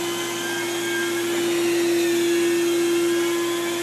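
Rotary carpet-extraction tool and its vacuum running over carpet: a steady whine at one unchanging pitch over a hiss of suction.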